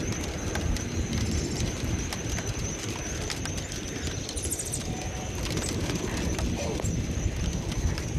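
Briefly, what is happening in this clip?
Outdoor storm ambience as a thunderstorm approaches: a low, steady rumbling noise with a thin steady high-pitched tone over it and scattered faint ticks.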